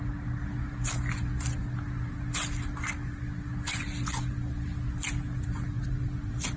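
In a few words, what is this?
slime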